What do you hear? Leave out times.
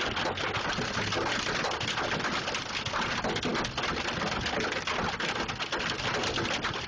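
Hailstorm: a steady, dense clatter of hail and heavy rain pelting down, with countless small impacts.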